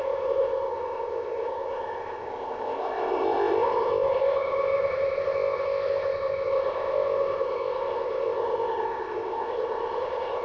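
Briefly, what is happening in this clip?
Carter air raid siren sounding the rising-and-falling warning wail, two close tones together.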